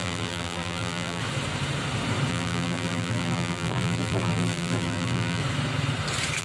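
A steady low mechanical hum, like an engine running nearby, under a haze of background noise. A few light clinks come near the end.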